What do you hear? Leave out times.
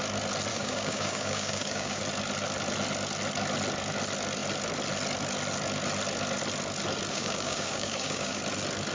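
Rolls-Royce Merlin V12 of a Spitfire TR9 two-seat trainer idling steadily after start-up, its propeller turning.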